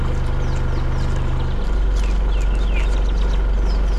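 Safari vehicle's engine running at crawling speed, a steady low hum that drops to a lower pitch about two seconds in. Birds call over it with short, repeated falling whistles.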